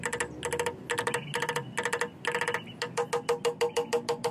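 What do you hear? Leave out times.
Small hammer tapping a thin wooden wedge down into the slot of an axe handle seated in the axe head's eye.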